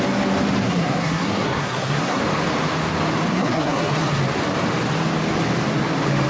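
Jet ski engine running, its note shifting in pitch as the rider works the throttle through choppy water, over a steady wash of waves and wind.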